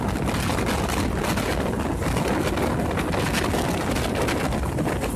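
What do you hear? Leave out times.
Express train running at speed, heard from the open door of a non-AC coach: wind buffeting the microphone over the steady rumble and rattle of the wheels on the track.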